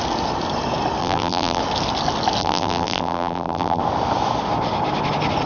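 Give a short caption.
Pressurized pump foam sprayer hissing steadily as it lays cleaner foam over an engine bay.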